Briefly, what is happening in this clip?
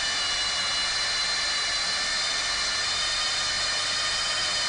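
Hand-held hot-air plastic welding gun running: a steady high blower whine over a hiss of air.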